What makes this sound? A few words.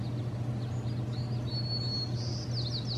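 songbird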